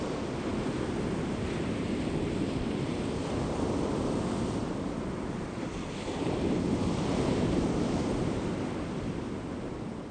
Daren Township, Taitung County - Sound of the waves
Sound of the waves, The weather is very hot
Zoom H2n MS +XY
Taitung County, Daren Township, 台26線, 5 September